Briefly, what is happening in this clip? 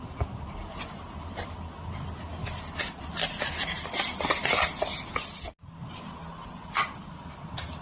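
Smartphone box and packaging being handled.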